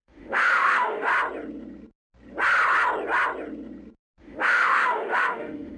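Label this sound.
panther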